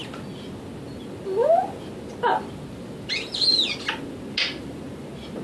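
African grey parrot calling in a string of short separate sounds: a falling whistle at the start, a rising whistle about a second in, a warbling whistle a little past the middle, and a sharp click near the end, the loudest of them.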